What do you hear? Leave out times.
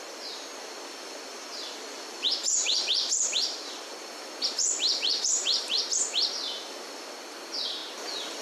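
Cinereous tit (Parus cinereus) singing.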